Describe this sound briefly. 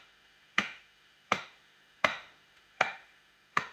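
A parang (machete) chopping into a tree trunk.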